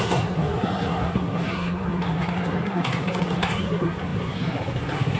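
A steady low hum that stops near the end, with light rustles and clicks from a wallet and a paper slip being handled.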